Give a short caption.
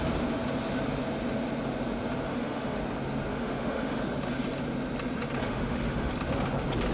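A PCC streetcar running along street track, heard on board: a steady low rumble and hum.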